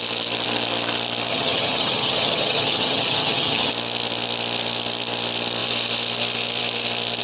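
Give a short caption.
Craftsman snowblower engine running steadily under load while the auger throws snow out of the chute, with a steady hiss over the engine note.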